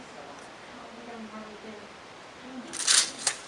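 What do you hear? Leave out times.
Mostly near silence while cardstock triangles are handled on the worktable.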